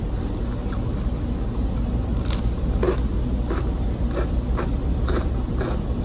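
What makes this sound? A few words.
chewing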